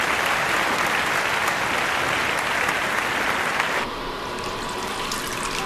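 Audience applause that cuts off abruptly about four seconds in. It gives way to a quieter, steady trickle of a urine stream into a toilet bowl.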